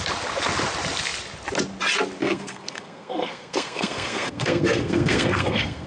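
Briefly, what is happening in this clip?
A pitchfork knocking and scraping in a wheelbarrow tub as a load of salmon carcasses is forked out of it, with irregular clatters and thuds as the fish shift and drop.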